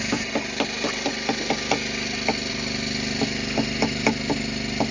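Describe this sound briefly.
An engine on a fishing boat running steadily.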